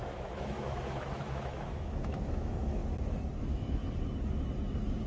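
Vehicle driving on a sealed road, heard from inside the cab: a steady low engine drone with road noise.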